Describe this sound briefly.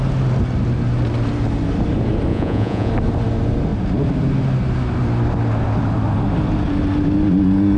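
Motorcycle engine under way.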